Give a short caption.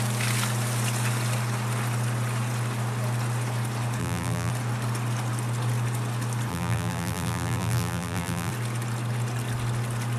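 Water pump motor running with a steady hum while water streams from its hose into a plastic bucket.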